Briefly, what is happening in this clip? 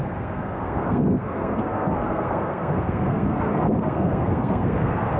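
Airbus A330 MRTT's twin Rolls-Royce Trent 700 turbofans on low final approach: loud, steady jet rumble that grows slightly louder as the aircraft comes closer.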